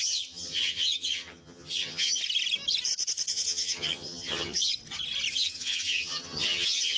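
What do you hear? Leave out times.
Caged zebra finches chirping, a nearly continuous chatter of short high calls from several birds, with a few brief lulls.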